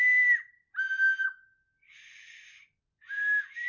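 Small plastic wind flute blown in four short toots that switch between two high notes, with one breathy blow about halfway through that gives almost no note. The player is a beginner who says he could do with more practice.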